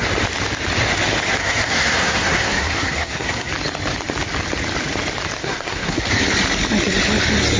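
Rain pattering on an umbrella held just overhead: a dense, steady hiss of drops. A low rumble builds near the end.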